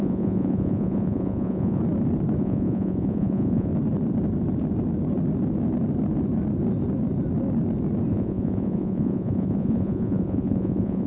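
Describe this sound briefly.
Steady, loud rumble inside the cabin of a Boeing 757-200 rolling fast on the ground: jet engine noise and the roar of the airframe and wheels, with no change in level.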